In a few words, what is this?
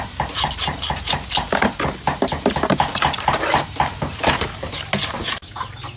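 knife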